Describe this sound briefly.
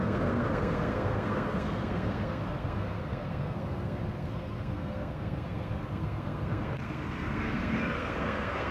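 Jet engine noise of a four-engined Boeing 747-400F freighter, slowly fading.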